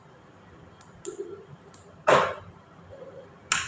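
Small hand tools and eyeglass frame parts being handled on a workbench: a few faint clicks, then two short, sharper knocks a little over a second apart in the second half, the first the louder.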